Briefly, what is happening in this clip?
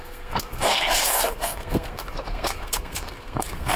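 Close-miked eating sounds: wet chewing, lip smacking and sucking on sticky, sauce-glazed meat.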